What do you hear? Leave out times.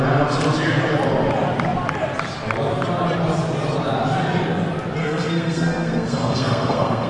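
Basketball bouncing on a hardwood arena floor during a wheelchair basketball free throw.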